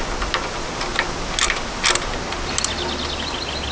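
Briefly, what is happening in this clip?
Scattered sharp metallic clicks and clinks of a hand tool working a Yamaha Virago 535's fuel-tank mounting bolt.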